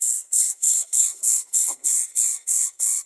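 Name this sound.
bird chicks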